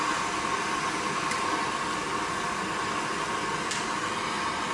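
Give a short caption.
Steady machine-like whooshing hiss with a constant mid-pitched tone, unchanged throughout, with a few faint clicks.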